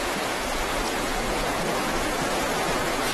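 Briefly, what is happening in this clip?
Ocean surf: waves breaking and washing in.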